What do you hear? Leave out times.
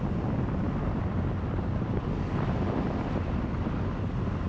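Steady, loud wind buffeting the microphone of a camera riding on a moving motorbike, mixed with the bike's engine and road noise.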